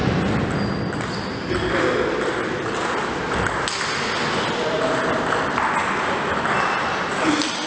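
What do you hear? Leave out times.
Table tennis ball clicking off bats and pinging on the table in a rally, with more ball bounces and voices in the background.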